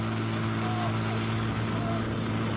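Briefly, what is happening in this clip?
Portable fire pump engine running flat out at a steady pitch, a constant loud drone while it drives water through the charged hoses to the nozzles. Voices shout over it.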